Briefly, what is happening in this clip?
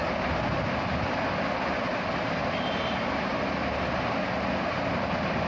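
Steady rushing background noise with no speech.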